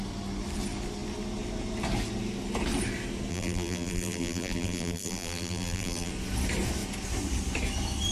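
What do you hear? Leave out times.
MMTS electric suburban train rolling along the platform, its wheels clacking over rail joints.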